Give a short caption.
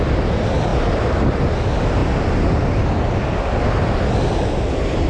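Small Caribbean waves breaking and washing up the sand in a steady surf wash, with wind buffeting the microphone.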